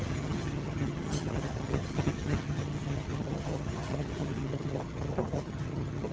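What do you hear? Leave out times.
THN/NKF diesel railcar set running along the track, heard from an open window: a steady rumble of the train and the rushing air, with scattered clicks and knocks from the wheels on the rails.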